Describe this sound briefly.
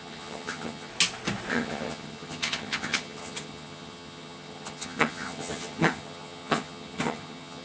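Irregular light clicks and knocks of small objects being handled.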